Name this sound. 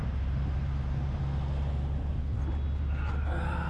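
truck engine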